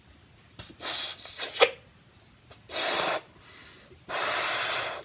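A 350 latex twisting balloon being inflated by mouth: three loud breaths, about a second in, around three seconds, and a longer one near the end.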